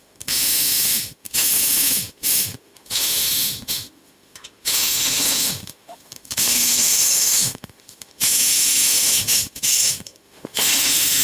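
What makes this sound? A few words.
electric ratchet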